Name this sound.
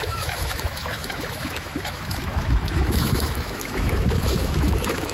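wind and water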